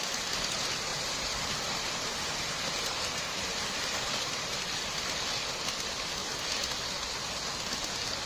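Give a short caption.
Empty HO-scale intermodal well cars rolling past on the track close by: a steady hissing rattle of wheels on rail.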